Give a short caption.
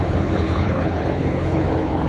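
A steady low engine-like rumble and hum.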